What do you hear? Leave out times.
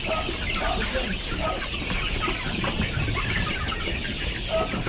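A flock of young Darag native chickens peeping and clucking: a constant chatter of many overlapping high calls, with scattered shorter, lower clucks.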